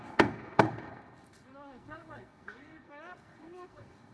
Soundscapes > Urban
A roofing crew hammering on plastic covering on the roof directly next to my windows. Various neighborhood traffic and activities can also be heard.
loud, hammer, bang, field-recording, urban